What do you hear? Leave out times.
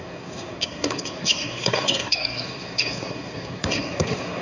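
Hard-court tennis rally: sharp racket-on-ball strikes and ball bounces with sneakers squeaking on the court, over crowd murmur.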